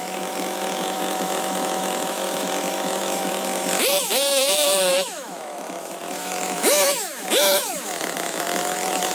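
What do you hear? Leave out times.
Stihl two-stroke chainsaw idling between short bursts of full throttle as it cuts through branches.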